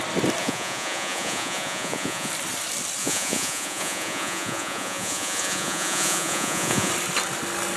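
Land Rover Discovery 5 engine running steadily at low revs as the SUV crawls slowly over rough ground, with scattered short knocks.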